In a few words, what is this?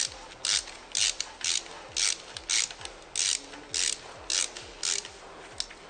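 ratchet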